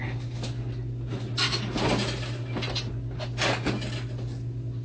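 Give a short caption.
Hands working on a dialysis machine's heat exchanger and hose fittings: scattered clicks, knocks and scrapes of plastic parts.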